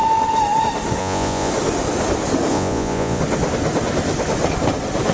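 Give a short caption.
Steady running noise of a train hauled by two BR Standard Class 9F steam locomotives, heard from an open carriage window as the coach wheels run on the rails.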